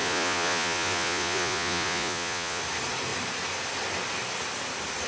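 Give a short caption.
Hornby APT model train with a freshly serviced ringfield motor running around an OO gauge layout.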